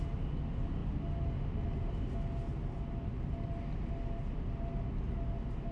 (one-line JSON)
{"title": "Oakland Harbor, CA, USA - Middle Harbor Shoreline Park", "date": "2016-01-13 16:15:00", "description": "Recorded with a pair of DPA 4060s and a Marantz PMD 661", "latitude": "37.80", "longitude": "-122.33", "altitude": "2", "timezone": "America/Los_Angeles"}